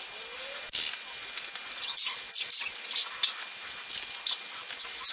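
Aerosol spray paint can sprayed in a series of short hissing bursts, about nine in all starting about a second in, as light coats of paint go onto wooden panels.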